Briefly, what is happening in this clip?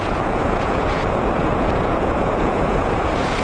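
Steady rush of airflow over the onboard camera of an Easy Star 2 RC model plane in flight, with a few brief hissier surges now and then.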